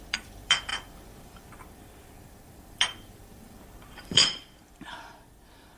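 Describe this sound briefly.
About six sharp clinks of hard objects knocked together, each ringing briefly, at irregular intervals.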